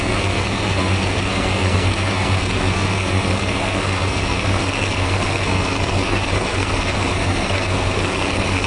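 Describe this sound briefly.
Multirotor drone's electric motors and propellers running steadily, heard through the drone's own onboard camera, with a strong low hum over a broad whirring noise.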